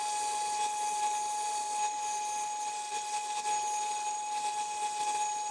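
Milwaukee cordless angle grinder with a flap disc grinding down a MIG weld on the outside corner of steel square tubing, running steadily with a steady whine over the scraping of the disc on the steel.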